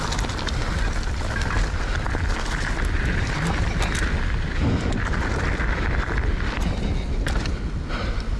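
Wind rushing over an action camera's microphone as a mountain bike rolls fast downhill, with tyres crunching and rattling over loose gravel. Later the bike rolls onto smooth pavement.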